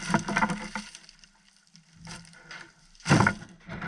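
Rummaging through farm supplies, with a plastic bag rustling and items handled, and a loud knock about three seconds in.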